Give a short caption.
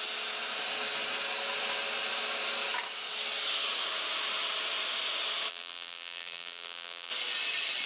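Angle grinder with a thin cut-off wheel cutting through perforated square steel tubing.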